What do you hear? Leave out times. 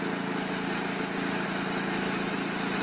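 Portable band sawmill's gas engine running steadily while the band blade is driven along a log, cutting a board.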